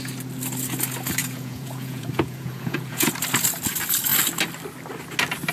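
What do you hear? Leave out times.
Landing net and a netted fish knocking and rattling as the catch is brought aboard a fishing boat.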